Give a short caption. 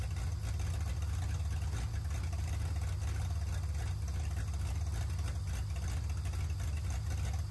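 1935 International C-30 truck engine being started.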